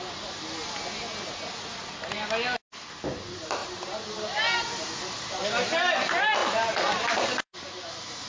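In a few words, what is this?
players shouting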